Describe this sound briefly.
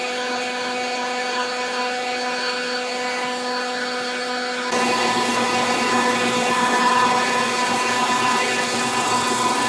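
A steady machine hum from workshop equipment.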